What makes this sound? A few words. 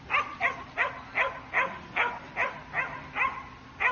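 dog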